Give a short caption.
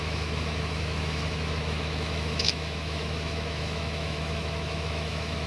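Watermaster amphibious dredger's engine and dredge pump running steadily under load, a constant low drone with a steady hum.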